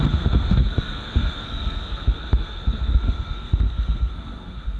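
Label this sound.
motorcycle engine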